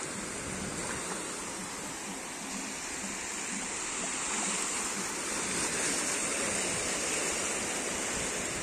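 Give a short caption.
Ocean surf.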